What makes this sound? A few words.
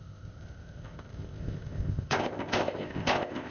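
rifle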